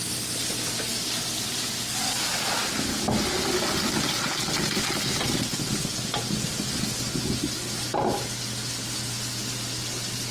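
Boiled orzo and its hot water poured from a stockpot into a colander in the sink, the water rushing out for a few seconds from about three and a half seconds in, with clunks of the metal pot, the loudest near eight and a half seconds in. Chicken sizzles in a frying pan in the background throughout.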